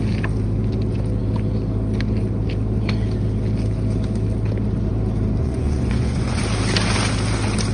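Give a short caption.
Mini excavator engine running at a steady speed.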